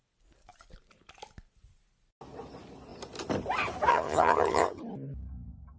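A few faint wet chewing clicks from a dog eating close to a microphone, then a sudden outburst of several dogs barking excitedly, loudest in the middle and breaking off near the end. A low rumble follows as the pack runs past close by.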